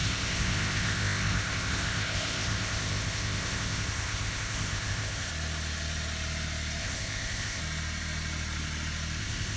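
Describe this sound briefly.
Mitsubishi Minicab kei truck engine idling steadily.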